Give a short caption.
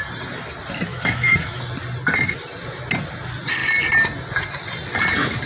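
Fired clay bricks clinking and knocking against one another as they are handled and laid by hand as floor paving: irregular sharp clicks, some with a brief ring.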